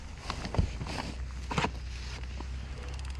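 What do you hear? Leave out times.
Wind rumbling on the microphone, with a handful of short knocks and rustles of gear being handled in a metal boat as the landing net is grabbed.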